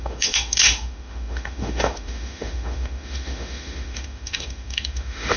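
Hand tools and crimp connectors being handled: a pair of sharp clicks about half a second in, then lighter clicks and clatter as a hand crimping tool is picked up.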